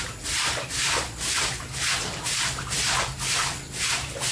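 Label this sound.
broom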